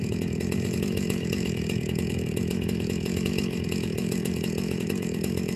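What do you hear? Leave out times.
Chainsaw engine running steadily at one constant speed, with no rise or fall in revs.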